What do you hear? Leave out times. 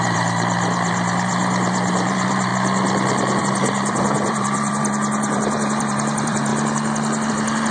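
Small piston helicopter of the Bell 47 type running on the ground with its rotor turning.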